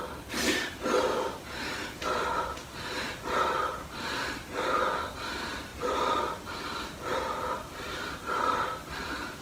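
A man breathing hard and fast in a steady rhythm of short breaths, about two a second, while exercising flat on the floor; the sound is faint.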